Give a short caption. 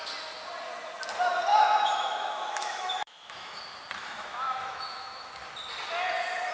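Basketball game play on a hardwood court in a large indoor gym: sneakers squeaking sharply and repeatedly on the floor as players cut and drive, with the ball bouncing.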